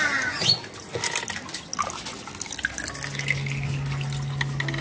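Water dripping and trickling in a small garden water feature, with scattered light clicks. A steady low hum starts about three seconds in.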